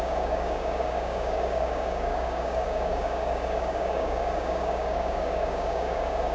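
Steady background hum and hiss, unchanging throughout, with a low hum beneath a band of noise.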